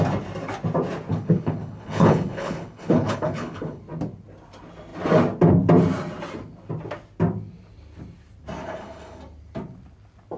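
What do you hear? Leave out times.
Plastic washer hose being pulled through the inside of a car's front wing, with irregular rubbing and scraping and scattered knocks against the panels.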